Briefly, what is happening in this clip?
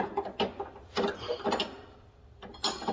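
Quick metallic clicking and rattling as the threaded adjuster collars on a Viking rear coilover shock are worked by hand with a tool to lock them down.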